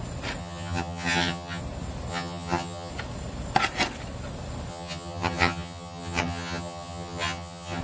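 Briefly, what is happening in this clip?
Seasoning shaker shaken over food on a metal sheet pan.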